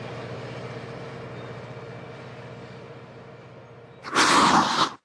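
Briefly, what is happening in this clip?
Hitachi Kiesel KMC520 high-reach demolition excavator running at high revs with a steady whine.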